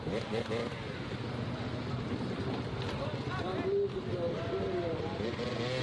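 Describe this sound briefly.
Dirt bike engines revving, their pitch rising and falling.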